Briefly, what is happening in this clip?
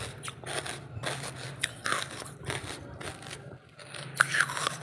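Lumps of charcoal being bitten and chewed close to the microphone.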